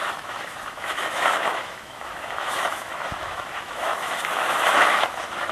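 Many feet crunching and scuffing on gravel as a group steps and shifts between stances, coming in repeated swells.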